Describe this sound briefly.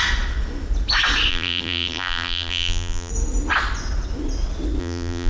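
Birds calling.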